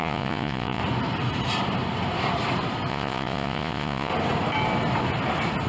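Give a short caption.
Double-stack intermodal freight train rolling past: a steady rumble and rattle of the well cars' wheels on the rails, with a few brief high squeals.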